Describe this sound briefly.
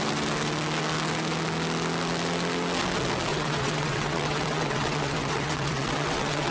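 A vintage sports racing car's engine at racing speed, heard from inside the open cockpit with wind rushing past.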